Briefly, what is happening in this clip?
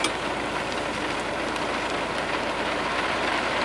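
Heavy typhoon rain pattering steadily on a car's roof and windows, heard from inside the cabin.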